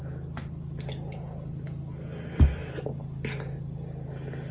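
Soft sipping and swallowing of soda from a can, with one dull thump about two and a half seconds in, over a steady low hum.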